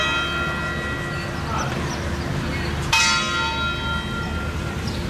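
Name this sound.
bell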